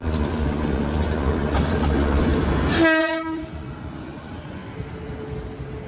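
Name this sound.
passing train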